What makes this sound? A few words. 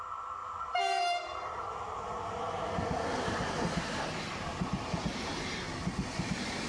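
train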